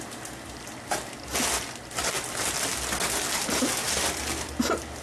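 Scattered soft rustles and clicks of small objects being handled, with one sharper click near the end.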